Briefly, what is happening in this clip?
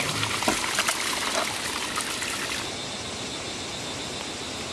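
Water trickling and splashing.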